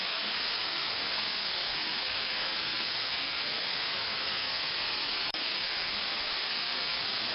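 Steady hiss from a Bushnell Trophy Cam trail camera's built-in microphone, with no distinct sound from the grazing deer. The hiss drops out for a moment about five and a half seconds in.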